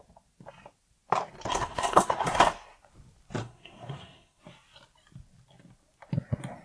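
Handling noises from a small plastic action figure and its packaging. First a burst of plastic clicking and rattling as the blister-card packaging is set aside. Then scattered small clicks and taps as the figure is adjusted on its clear plastic display stand on a wooden tabletop.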